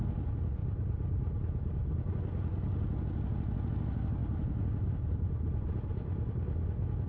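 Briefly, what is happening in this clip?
Harley-Davidson Fat Boy's V-twin engine running steadily at a slow roll, a low rumble that holds even throughout.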